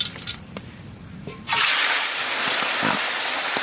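Mustard oil pouring into a large iron wok, then about two seconds in a loud, steady sizzle starts suddenly as turmeric-coated fish pieces go into the hot oil and begin deep-frying.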